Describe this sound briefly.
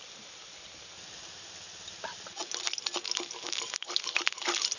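Pointed-gourd-leaf fritters frying in hot mustard oil in a wok.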